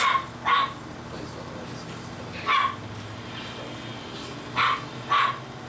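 English Bulldog puppies giving short, high yipping barks: two close together about half a second in, one about two and a half seconds in, and two more near the end.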